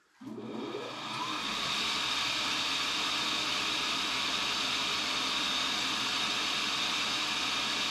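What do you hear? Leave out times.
Cincinnati tool and cutter grinder switched on.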